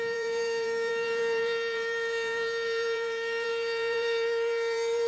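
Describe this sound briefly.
Sentry 10V2T outdoor warning siren sounding a steady alert tone during a test: one unbroken, loud held pitch with its overtones, the loudness wavering only slightly.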